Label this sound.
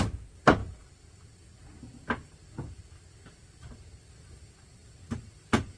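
tool strikes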